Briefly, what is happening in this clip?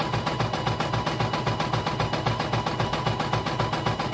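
CNY E900 computerized embroidery machine stitching, its needle clattering in a rapid, even rhythm over a steady running tone.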